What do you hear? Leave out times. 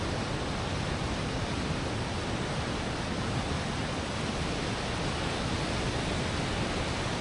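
Waterfall pouring with a steady, loud rush of water.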